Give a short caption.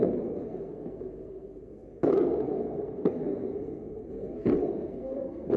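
Padel ball being struck by rackets and bouncing off the court and glass walls in a rally: sharp hollow cracks at an irregular rhythm.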